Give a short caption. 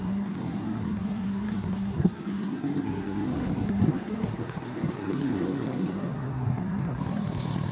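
Lawn mower engine running steadily.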